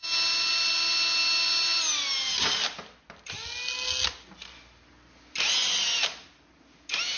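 Cordless drill running in four bursts as it works into the end of a metal bar: one long run whose whine sags in pitch as it slows before stopping, then three short runs of about a second each.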